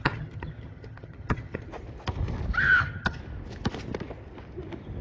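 A basketball bouncing on a court with footsteps: irregular sharp thuds a fraction of a second to a second apart, and a short high squeak about three seconds in.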